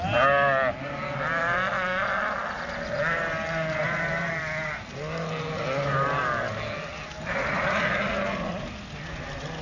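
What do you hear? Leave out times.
A large flock of black-faced sheep bleating, many wavering bleats overlapping one after another.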